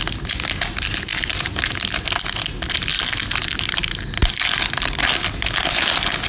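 Foil wrapper of a trading-card pack crinkling and crackling as it is opened and crumpled by hand, in dense irregular bursts that are loudest about four and a half to six seconds in.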